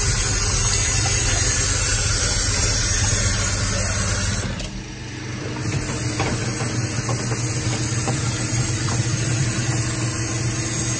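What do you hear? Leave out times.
Pit Shot pit-launched directional drill running steadily as it drives the drill rod forward through the bore, with a constant low machine hum.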